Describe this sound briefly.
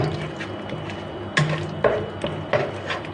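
A spatula scraping and knocking against a non-stick frying pan as egg is stirred and broken up in fried chilli paste.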